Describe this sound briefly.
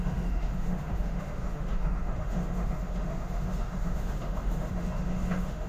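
Kobelco crawler excavators on the move, their diesel engines running steadily under a continuous clanking of steel tracks.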